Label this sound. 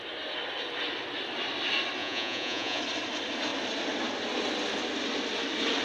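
jet engine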